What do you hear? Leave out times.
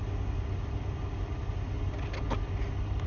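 Semi truck's diesel engine idling steadily, a low even rumble heard from inside the cab.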